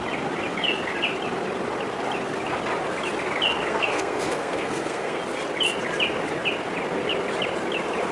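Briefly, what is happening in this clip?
Small birds chirping in short, frequent notes over a steady, low background hum of distant harbour and city noise.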